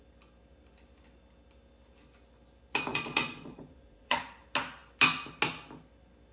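Metal microplane grater knocked against the rim of a small china saucer about seven times, giving sharp clinks, as grated garlic is cleared off the grater. The clinks start about two and a half seconds in: three close together, then four spaced about half a second apart.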